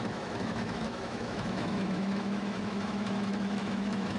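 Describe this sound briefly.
Cordless drill with a hole saw cutting through corrugated metal wall siding.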